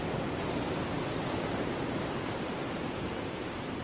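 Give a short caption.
Ocean surf breaking on a sandy beach: a steady wash of noise that swells and eases as the waves come in.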